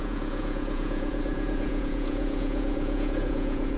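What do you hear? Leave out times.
2014 Fiat 500L's 1.4-litre turbocharged four-cylinder exhaust note through its stock muffler, heard at the tailpipe while driving.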